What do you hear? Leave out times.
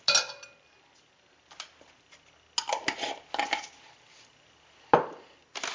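A metal spoon clinking against a large glass measuring bowl of broth.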